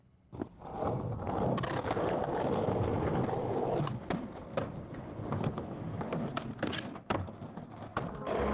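Skateboard rolling on concrete, with sharp, irregular clacks and knocks of the board and trucks hitting and scraping along a concrete ledge as tricks are done.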